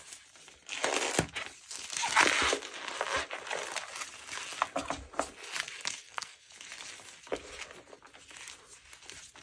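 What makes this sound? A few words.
gym chalk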